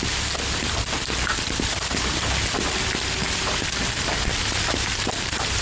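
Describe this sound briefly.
Steady rain falling: a constant hiss with many scattered, individual drop hits standing out from it.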